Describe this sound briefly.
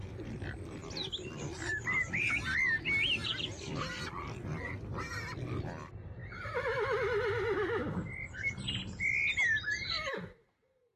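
A run of animal calls.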